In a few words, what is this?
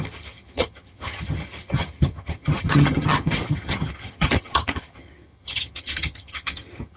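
knife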